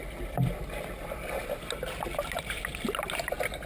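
Pool water heard underwater through a submerged camera: a muffled background with a sharp knock about half a second in, then scattered small clicks and ticks as a swimmer swims freestyle past.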